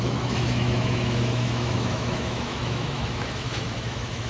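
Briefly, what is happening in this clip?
Steady low hum under a haze of background noise, with a couple of faint ticks.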